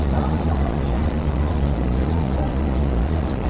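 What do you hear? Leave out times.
Cicadas singing in a steady, continuous chorus over a low, even rumble.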